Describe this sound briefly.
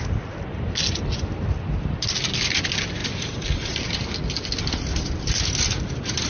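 Sectioned tent pole clicking and rattling as it is shaken out and handled.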